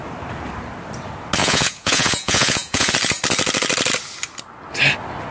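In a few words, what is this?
airsoft pistol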